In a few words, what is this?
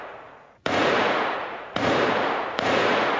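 gunshot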